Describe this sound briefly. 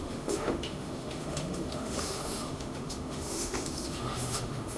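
Eating sounds at a meal: quiet chewing and scattered small clicks and clinks of food and hands against a plate.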